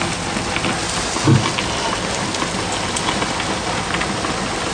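Food sizzling in a frying pan, a steady hiss with small scattered pops, and one short thump about one and a half seconds in.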